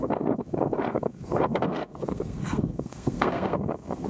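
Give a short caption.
Skis running through deep powder snow, with a steady rumble of strong wind on the camera microphone.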